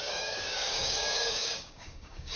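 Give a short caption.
LEGO MINDSTORMS EV3 robot's geared electric drive motors whirring in repeated stop-start bursts as it is driven by remote control. Each burst starts with a short rising whine as the motors spin up, and some fifteen bursts come in quick succession.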